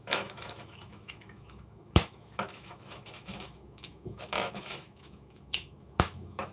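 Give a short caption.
Hollow plastic capsule balls for a toy claw machine being handled: irregular clicks and light rattles of the plastic halves being opened, closed and set down, with some crinkling of plastic packaging.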